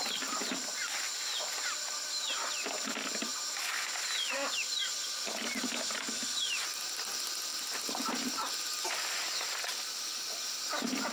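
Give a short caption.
Outdoor rural ambience: small birds chirping in short falling notes over a steady high insect drone, with a few louder short animal calls now and then.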